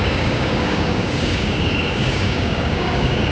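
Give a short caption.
Double-deck RER A electric multiple unit pulling away from the platform: its traction motors whine in several tones that rise in pitch as it accelerates, over a heavy rumble of wheels on rail. A few short hisses cut through.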